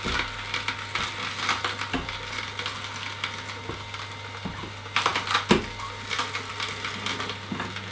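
Omega 8228 horizontal slow juicer running, its auger crushing carrot pieces pushed down into the hopper with the plunger: a steady low motor hum with irregular crunching and cracking, loudest about five to five and a half seconds in.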